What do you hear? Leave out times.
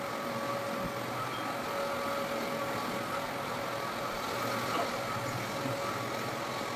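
Rotary floor buffer with a sanding screen and an attached dust-collection vacuum, running steadily while screening a red oak hardwood floor to abrade the old polyurethane before recoating. There is an even machine hum with a steady whine over it, broken by two very brief dropouts.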